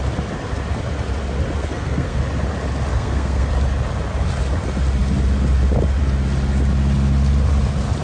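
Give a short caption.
Outrigger boat's engine running steadily, half buried under heavy wind buffeting the microphone and rough lake waves washing against the hull and bamboo outrigger, with a few louder splashes.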